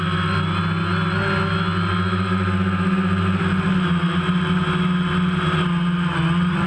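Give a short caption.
DJI Phantom quadcopter's motors and propellers running with a steady, loud buzz, recorded by the GoPro on the drone itself.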